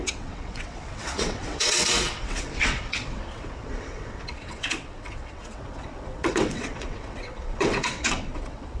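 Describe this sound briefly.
Irregular clicks, taps and small metallic rattles from a screwdriver working the screws and wiring on the scanner plate of an Océ PlotWave 300 wide-format printer.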